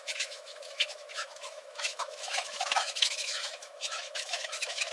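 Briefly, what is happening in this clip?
Thick skyr being scraped out of its tub into a glass bowl.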